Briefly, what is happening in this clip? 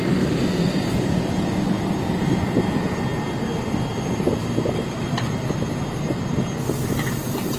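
PKP Intercity passenger coaches rolling slowly along the platform and braking to a halt, with the low rumble of the carriages throughout.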